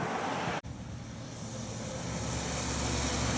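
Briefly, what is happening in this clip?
Heavy stock trucks passing on a wet road. First an engine note as a truck and trailer pulls away.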